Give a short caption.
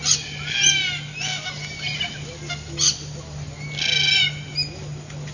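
Red-tailed black cockatoos calling.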